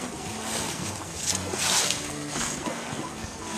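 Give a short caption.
Water washing against the hull of a catboat under sail, mixed with wind buffeting the microphone, coming in uneven surges.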